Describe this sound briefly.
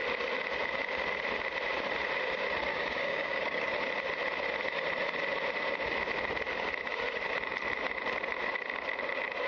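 Traxxas UDR brushless electric RC truck driving, heard from a camera mounted on it: a steady high whine from the motor and drivetrain over a constant rush of tyre and wind noise.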